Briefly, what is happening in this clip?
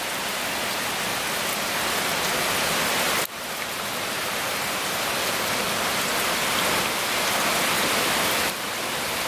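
Steady, even rush of water from a shallow stream running over flat rock slabs, with a few sudden brief dips where the sound shifts.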